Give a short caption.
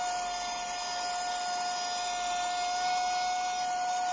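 Vacuum cleaner running steadily: a constant motor whine over the rush of air drawn in through the nozzle.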